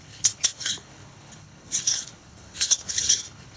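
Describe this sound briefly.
A steel cleaver-knife shaving the hard rind off sugarcane stalks.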